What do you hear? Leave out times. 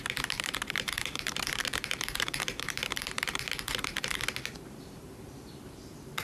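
Typing on an Akko ACR Pro Alice Plus mechanical keyboard with Akko Crystal switches, an aluminium plate, case foam and stock ASA keycaps: fast runs of key clacks broken by two short pauses, with stretches of single, separate key presses.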